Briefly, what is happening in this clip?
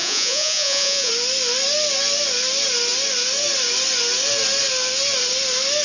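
Chief quarter-inch pneumatic mini angle die grinder running with an abrasive disc against rusty steel, stripping surface rust.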